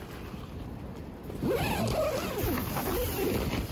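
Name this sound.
zipper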